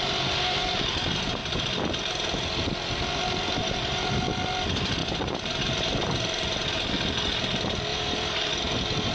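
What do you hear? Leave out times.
A motor vehicle's engine running steadily at low road speed, its pitch shifting slightly up and down.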